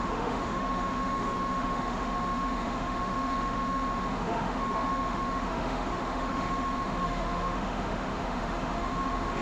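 Heavy machinery running steadily: a loud, even drone with a constant high-pitched whine through it.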